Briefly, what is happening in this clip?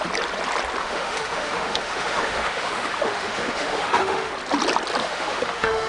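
River water rushing and splashing as a person wades through it, pushing a large metal pan along with a bamboo pole.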